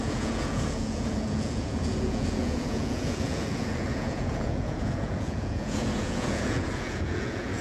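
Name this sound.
freight train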